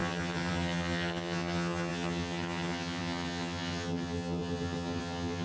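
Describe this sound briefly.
Steady street traffic noise.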